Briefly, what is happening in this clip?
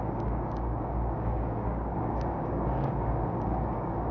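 Steady, even drone of propeller aircraft engines, heavy in the low end, with scattered faint clicks over it.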